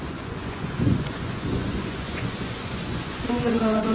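Wind buffeting a handheld camera's microphone outdoors: an uneven low rumbling noise. A voice starts near the end.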